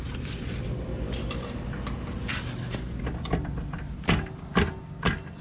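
Sharp metallic clicks about twice a second from a wrench being worked on a scooter's rear axle nut, starting about four seconds in after a stretch of steady handling noise.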